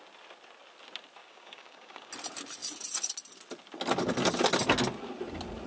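Keys jangling in a truck cab, then the engine starts about four seconds in and keeps running.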